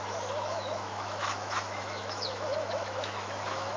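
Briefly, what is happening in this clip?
Wild birds calling: a continuous chorus of short, low, repeated calls, with scattered higher chirps and whistles, over a steady low hum.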